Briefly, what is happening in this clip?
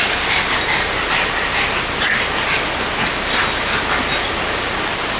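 A dachshund and a French bulldog play-wrestling, with short, faint dog noises now and then.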